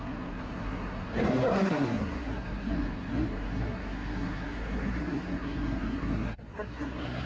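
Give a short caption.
BMW S1000RR's 999 cc inline-four engine heard from the saddle.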